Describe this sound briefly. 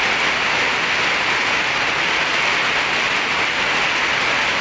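Heavy tropical downpour: rain pouring steadily onto a flooded road, an even, dense hiss that does not let up.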